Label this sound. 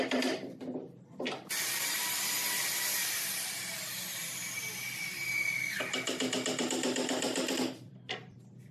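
drill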